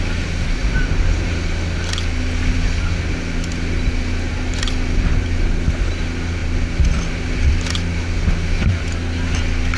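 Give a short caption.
Tour boat's engines running steadily at cruising speed, a low even drone, with the rush of the wake and wind. Scattered sharp clicks and knocks throughout.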